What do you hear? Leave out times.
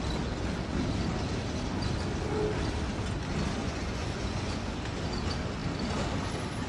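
Freight train's boxcars and gondolas rolling past: a steady rumble of steel wheels on rail.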